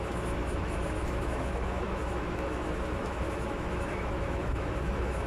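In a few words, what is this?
pencil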